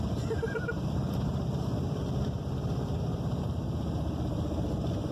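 Jeep Grand Cherokee driving, heard from inside the cabin: a steady low engine and road rumble, with the engine running on diesel fuel that was put in its tank.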